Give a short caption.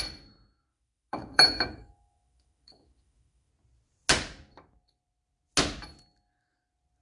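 Hammer blows on a 2-inch socket used as a seal driver, tapping a new inner axle seal into a Mopar 8 3/4 rear axle housing: about eight separate strikes, irregularly spaced, each with a short metallic ring. The owner thinks the socket was hitting the housing's bottom ring, knocking paint off.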